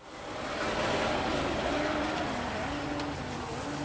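Steady outdoor street-festival background noise, a broad rush with faint wavering voices in it, coming in quickly just after the start.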